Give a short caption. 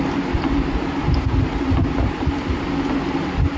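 Fingers mashing and mixing rice with curry on a steel plate: soft wet squishing with scattered light clicks, over a steady low hum.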